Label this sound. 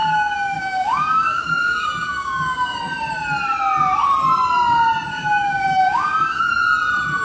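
siren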